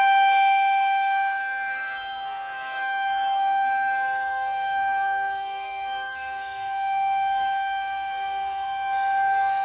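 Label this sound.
siren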